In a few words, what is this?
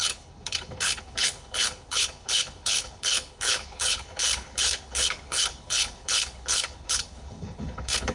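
ratchet wrench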